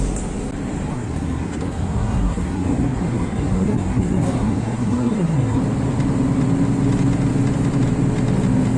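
Diesel railcar engine running under load as the train pulls away from a station, the engine sound building slightly, heard from inside the passenger cabin.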